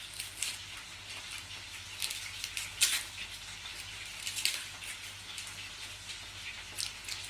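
Pork fillet sizzling in a frying pan over a low steady hum, with scattered sharp crackles, the loudest about three seconds in.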